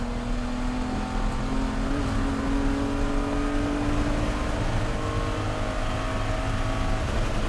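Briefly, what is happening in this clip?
Engine of a BMW E46 Spec E46 race car heard from inside the cockpit. It runs steadily in fourth gear under part throttle, with road and tyre noise, and its pitch drifts slightly up and down.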